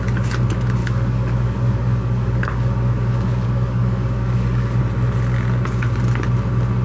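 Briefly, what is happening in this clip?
Steady low hum, with a few sharp crinkles and clicks from paper flyers and a plastic-wrapped hair package being handled.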